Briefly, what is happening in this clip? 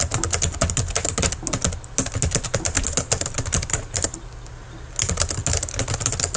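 Typing on a computer keyboard: rapid, irregular key clicks in runs.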